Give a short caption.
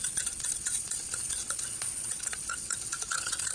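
Wire whisk clicking and scraping quickly against a glass bowl, beating tomato purée, tomato paste and chicken stock together.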